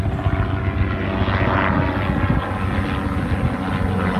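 Helicopter flying overhead, its rotor chopping in a steady pulse.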